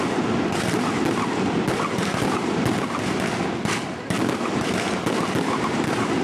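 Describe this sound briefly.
Fireworks display.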